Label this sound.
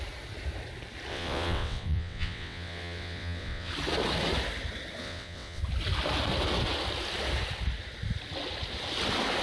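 waves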